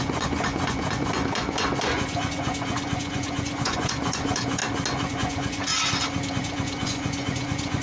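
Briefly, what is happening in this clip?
Power hammer pounding red-hot steel held in tongs, a fast, steady run of blows over a constant machine hum. At times the ram strikes a hand-held top tool set on the work.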